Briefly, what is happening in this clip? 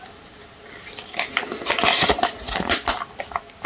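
Folded paper instruction leaflet being handled and unfolded.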